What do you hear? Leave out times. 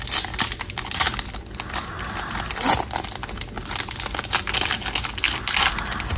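Foil wrapper of a Pokémon trading-card booster pack being torn open and crinkled by hand, a dense run of irregular crackles and clicks.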